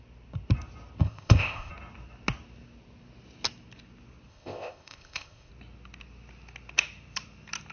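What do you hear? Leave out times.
Scattered sharp clicks and knocks of an impact wrench and a retaining-ring install block being handled on a wooden bench while the wrench's anvil is pushed into a new retaining ring.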